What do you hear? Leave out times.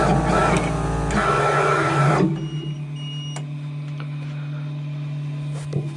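CHMT36VA desktop pick-and-place machine running a placement cycle. It moves in quick stop-start bursts, with rapid clicks and a repeating whine over a low rumble.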